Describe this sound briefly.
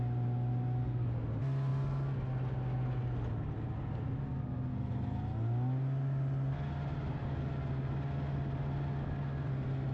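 Snowmobile engine running under way at a steady speed, heard from on the machine.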